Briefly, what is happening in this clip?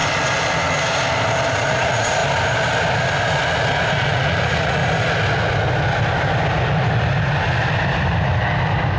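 Airbus A320's twin IAE V2500 turbofan engines spooling up to takeoff thrust on the takeoff roll.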